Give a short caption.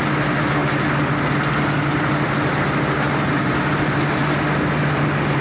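Rice combine harvester running steadily while it cuts rice: a loud, continuous drone from its engine and threshing machinery at an even pitch.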